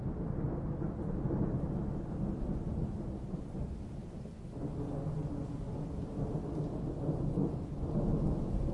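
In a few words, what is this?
thunder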